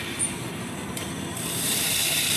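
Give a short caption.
Wood lathe running with a turning tool cutting into the spinning wood in a series of scraping passes, some of them choppy.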